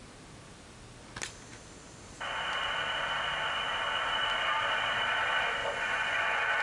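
Kato E233 Chuo Line model train running on its track: a steady motor whine with wheel noise starts about two and a half seconds in and grows louder as the train comes closer. A single sharp click comes shortly before it.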